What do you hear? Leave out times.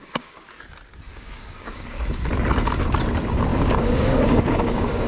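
Mountain bike running fast down a dirt trail: a few sharp knocks and rattles.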